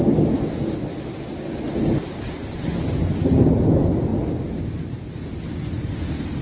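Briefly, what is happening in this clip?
Thunder rolling in long low rumbles that swell and fade several times.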